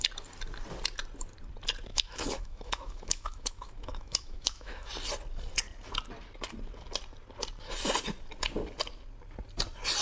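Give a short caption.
Close-miked biting and chewing of a chewy jelly candy ball, with wet mouth clicks throughout.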